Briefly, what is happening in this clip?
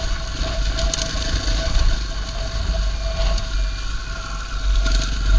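KTM EXC-F 450's single-cylinder four-stroke engine running steadily on a gravel trail ride, with heavy wind rumble on the microphone.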